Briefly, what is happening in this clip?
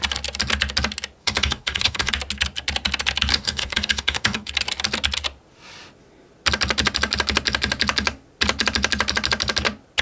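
Typing on an Epomaker GK96S mechanical keyboard with KAT-profile keycaps, picked up close.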